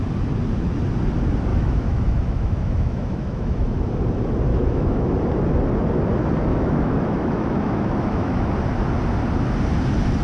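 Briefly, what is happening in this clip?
Heavy surf breaking and washing up a pebble beach in a steady, loud rush, with wind buffeting the microphone.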